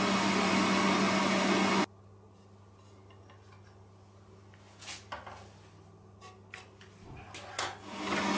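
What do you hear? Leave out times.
Electric sliding mitre saw running.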